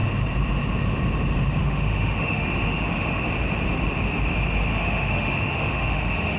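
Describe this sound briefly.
Voyager space-sound recording presented as the sound of Neptune, meaning its radio and plasma emissions converted to audio.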